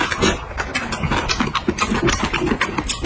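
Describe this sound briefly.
People slurping and chewing noodles: a continuous run of short wet slurps and smacking mouth sounds, some louder than others.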